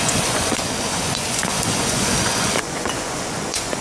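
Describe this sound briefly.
Scattered, irregular sharp ticks and taps of wet snow and rain drops landing on branches and the forest floor, over a faint steady hiss.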